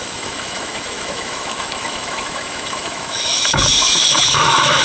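Underwater, a faint steady hiss, then about three seconds in a knock and a bubbling rush of a scuba diver's exhaled regulator bubbles as the camera is moved, with a few clicks near the end.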